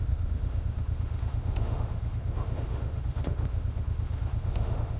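Motorcycle engine running steadily at low speed in a low gear, a pulsing low rumble, with a few short knocks from the gravel track about two, three and a half and five seconds in.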